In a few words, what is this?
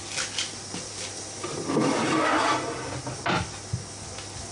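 cutting board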